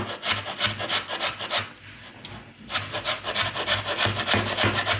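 Kitchen knife rapidly chopping finely diced raw potato on a wooden cutting board: a quick run of sharp knocks, several a second, with a short lull about two seconds in before the chopping resumes.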